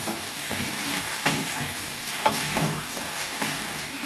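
Chow mein noodles sizzling in a wok on a gas flame while being tossed and stirred with a spatula and fork, the utensils knocking sharply against the pan a few times.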